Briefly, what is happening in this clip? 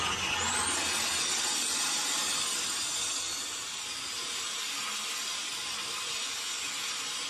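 Power tool grinding or polishing a metal pump shaft.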